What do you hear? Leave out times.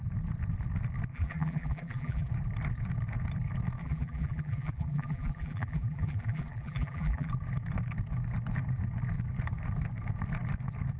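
Small off-road vehicle's engine running at a steady speed while riding along a trail: a constant low drone with a faint steady whine above it.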